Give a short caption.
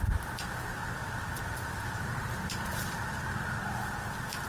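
A few faint, sharp snips of hand scissors cutting through ginger stems and roots, spread out over a steady background hum.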